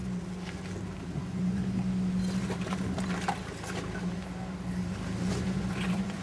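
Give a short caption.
Jeep Wrangler Rubicon's engine running at low revs as it crawls over a rocky trail, the revs swelling and easing, with rocks knocking and crunching under the tyres.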